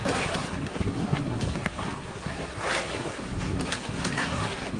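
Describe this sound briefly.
Water splashing in an ice hole as a bather dunks under and comes back up, with wind rumbling on the microphone.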